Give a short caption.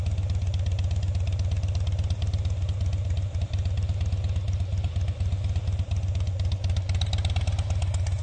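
2007 Harley-Davidson Softail Custom's Twin Cam 96B V-twin idling steadily, with no revving.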